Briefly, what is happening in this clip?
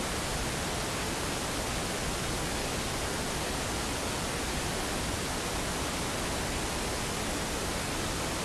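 Steady, even hiss with no other sound: the noise floor of the recording microphone.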